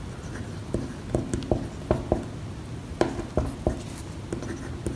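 A pencil writing on lined notebook paper: a faint run of short, irregular strokes.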